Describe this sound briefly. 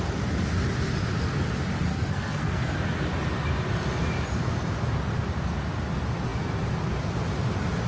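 City street traffic: motor scooters and cars passing, a steady low rumble.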